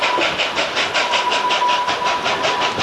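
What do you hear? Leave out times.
SAR 500-class steam locomotive 520 working its train, heard from an open carriage window: a fast, even beat of exhaust chuffs over the noise of the carriages running on the rails, with a thin high tone coming and going.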